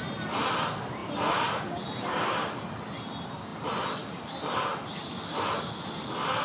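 Insect calls repeating in a regular rhythm, a soft buzzy pulse about once a second, over steady background hiss.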